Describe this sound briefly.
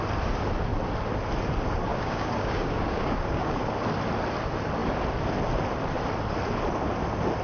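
Wind buffeting the microphone over choppy surf and the rumble of boats in an ocean inlet.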